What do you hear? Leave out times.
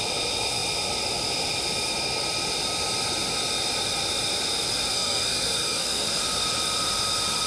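F-35 fighter's Pratt & Whitney F135 turbofan engine running at taxi power.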